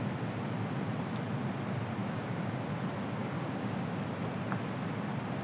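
Steady rush of a fast-flowing river over rocks, a low, even noise with no breaks. A thin, high steady tone sits above it and pulses briefly midway.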